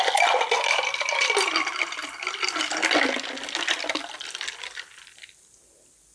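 Cola with ice poured from a paper cup into a glass, splashing and fizzing as the glass fills; the pour stops a little over four and a half seconds in.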